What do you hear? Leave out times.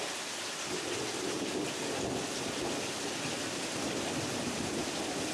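Steady hiss of a spring rainstorm falling on grass and trees.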